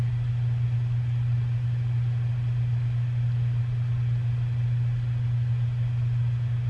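Steady low room hum with a faint hiss, unchanging throughout.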